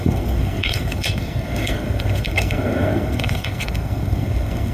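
Scattered small clicks and taps of a 13 Fishing baitcasting reel's parts being handled and fitted back together, the loudest two about a second in.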